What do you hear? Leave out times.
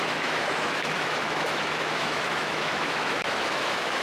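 Steady rushing of a flood-swollen river in spate, an even wash of water noise.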